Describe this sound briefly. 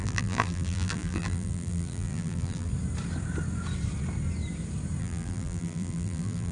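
A steady low rumble throughout.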